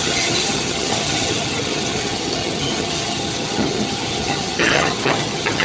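Chateaubriand steaks sizzling on a steel teppanyaki griddle, a steady hiss. A little past four and a half seconds in, metal utensils clink and tap sharply on the griddle several times, with a few lighter taps after.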